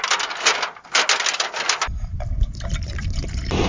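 Foil freeze-dried meal pouch crinkling and rustling as it is torn open and unfolded. Hot water is then poured from the cooking pot into the pouch, a steady rush near the end.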